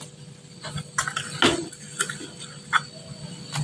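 A handful of scattered taps and clicks of a spoon and metal spatula against a wok as seasoning is added and stirred in, the sharpest tap about one and a half seconds in.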